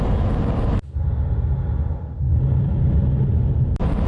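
Road and engine noise inside a moving car's cabin. About a second in it cuts abruptly to a duller low rumble, and the fuller rushing noise comes back near the end.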